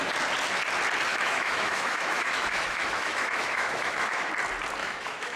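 Audience applauding, the clapping dying away near the end.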